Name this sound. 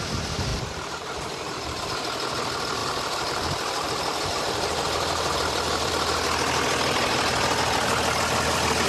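truck engine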